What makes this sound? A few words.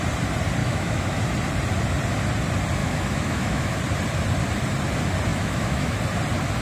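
waterfall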